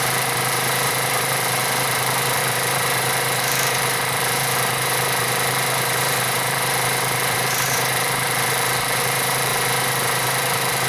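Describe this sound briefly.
Home-movie film projector running: a steady mechanical whirring hum that holds the same level throughout.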